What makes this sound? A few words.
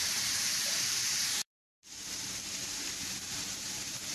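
frying food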